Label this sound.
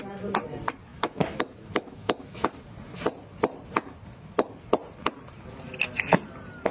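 hammer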